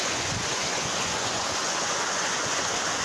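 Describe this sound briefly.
Shallow mountain stream rushing steadily over and between boulders.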